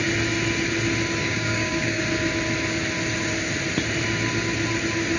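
Steady hiss with a low, even hum and faint steady tones underneath; no distinct event stands out.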